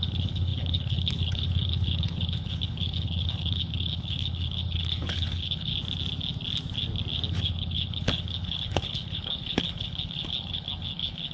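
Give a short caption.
Wood fire crackling in a steel fire ring.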